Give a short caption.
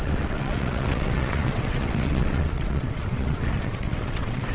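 Wind buffeting the microphone of a camera on a mountain bike ridden at 20–30 mph, a steady low rumble, with the tyres rolling over dirt and gravel.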